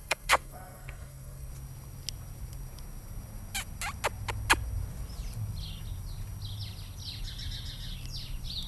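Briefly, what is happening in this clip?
Birds calling.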